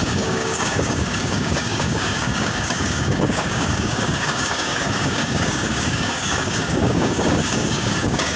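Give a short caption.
Passenger train running along the track, heard from an open coach window: a loud, steady rush of wheel and track noise.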